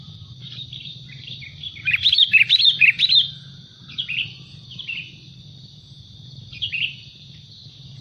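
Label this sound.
bulbul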